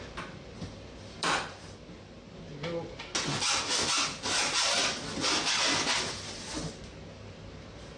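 A sharp knock, then a run of rubbing and scraping strokes as a styrofoam packing block is worked against the scooter's stem and the cardboard box.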